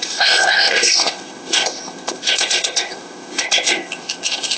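Runs of sharp metal clicks and taps from a socket wrench and hammer working on the drain plug of a Ford 2N tractor's transmission housing. There is a short grunt or voice about half a second in.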